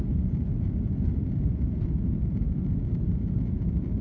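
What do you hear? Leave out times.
Jet airliner cabin noise during takeoff: the engines at takeoff power and the rush of the takeoff run, heard from inside at a window seat as a steady, loud, low-pitched rumble that runs on unchanged into the climb.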